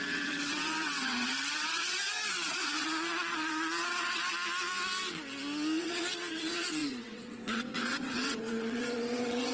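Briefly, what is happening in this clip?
Twin-engine Suzuki-powered autocross buggy at racing speed on dirt. The engine note climbs and falls again and again as it accelerates, shifts and lifts for corners.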